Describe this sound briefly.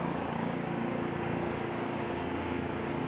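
Heavy-duty tow truck's diesel engine running steadily during a vehicle recovery.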